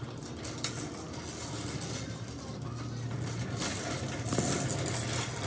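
Wire shopping cart rattling as it is pushed along a hard store floor, its wheels rolling, with a couple of sharp metallic clinks.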